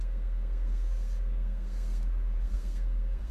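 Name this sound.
tissue wiping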